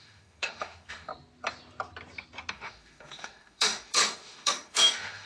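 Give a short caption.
Steel T-handle socket wrench clinking and clicking against a scooter's cooling-fan bolts as they are undone.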